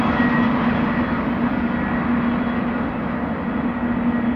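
Freight train rolling past, a steady rumble of cars and wheels on the rails with a low hum, slowly fading.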